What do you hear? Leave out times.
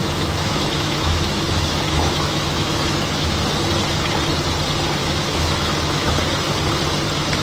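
Potato sticks deep-frying in hot oil, a steady bubbling sizzle. This is the first of two fries, taking the fries to about 60–70% done.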